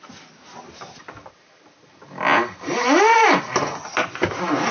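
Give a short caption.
Electrical conduit tubing rubbing and scraping against wood as it is worked into place.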